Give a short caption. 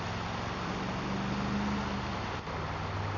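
Steady rush of runoff water from a small waterfall cascading down a gravel embankment and splashing over rocks.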